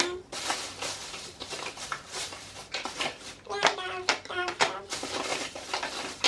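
Small cardboard boxes of bar soap being handled and stacked on a wooden table: a run of light taps, knocks and scuffs as boxes are picked up and set down. A brief murmured voice is heard at the start and twice a little past the middle.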